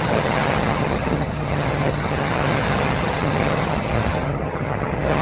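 Salto Grande waterfall on the Paine River: a steady, loud rush of heavy falling water crashing into the pool below.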